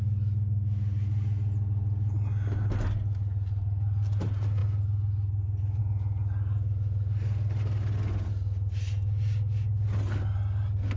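Pickup truck engine idling steadily with a low hum, while a steel frame knocks and rattles against the truck bed and its load several times as it is loaded.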